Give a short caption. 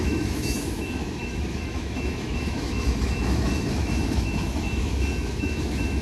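Freight cars of a manifest train rolling past close by: a steady rumble of wheels on rail with clickety-clack over the joints.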